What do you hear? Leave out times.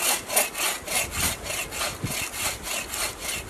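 Folding hand saw cutting through a dead fallen branch in quick, regular back-and-forth strokes, in two long spells with a short pause between them. A couple of sharp knocks come before the sawing starts.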